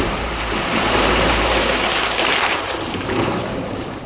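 Water spouting up from a spring in a rocky hollow and splashing back into the pool: a rushing, splashing hiss with a brief surge about halfway through, fading toward the end.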